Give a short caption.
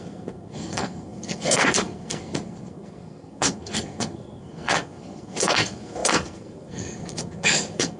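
Jump rope session on a wooden porch deck.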